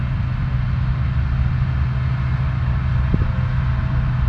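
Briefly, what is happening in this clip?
Claas Lexion 430 combine harvester running in a steady low drone while threshing rapeseed.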